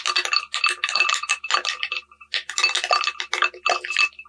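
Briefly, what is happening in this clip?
Quick clicks and clinks of Maltesers and a wooden spoon against a glass bowl of milk.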